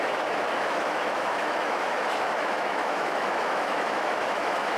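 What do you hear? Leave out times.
Steady, even rolling noise of a long freight train of covered grain hopper cars passing at a distance, wheels running on the rails.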